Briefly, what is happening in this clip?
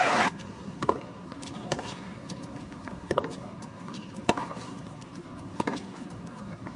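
A tennis rally.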